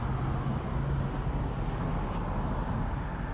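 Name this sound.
traffic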